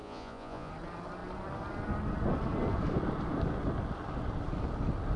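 Wind buffeting the microphone on a moving e-bike: a low rumble that grows louder about one and a half seconds in.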